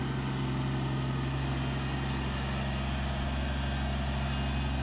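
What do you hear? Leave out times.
Kubota BX23S compact tractor's three-cylinder diesel engine running as the tractor works in mud.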